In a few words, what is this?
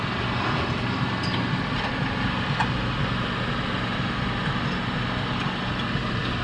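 machine hum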